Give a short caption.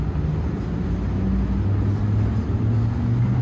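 City street ambience: traffic running by with a steady low engine hum.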